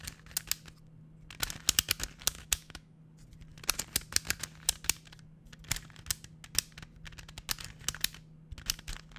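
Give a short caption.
Pyraminx Duo twisty puzzle being turned rapidly close to the microphone: quick runs of sharp, fairly aggressive clicks from its click mechanism, in bursts with short pauses between. A steady low hum sits underneath.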